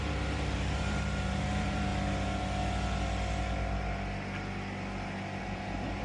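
Steady drone of a running motor with a low hum, its lowest part easing a little about three and a half seconds in.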